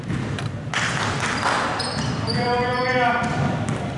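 Basketball bouncing on a sports-hall floor amid players' voices echoing in the hall, with one drawn-out shouted call about two and a half seconds in.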